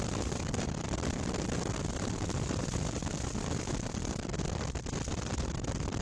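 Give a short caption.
Steady wind rush over a helmet-mounted microphone at road speed, mixed with the 2019 Suzuki V-Strom 650's V-twin engine running at an even cruise.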